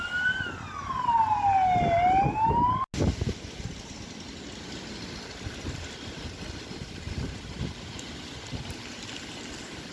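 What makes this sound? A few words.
siren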